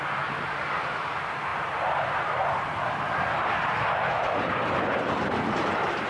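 Jet engines of a twin-jet airliner running as it taxis: a steady, wide jet noise that grows a little stronger about one and a half seconds in.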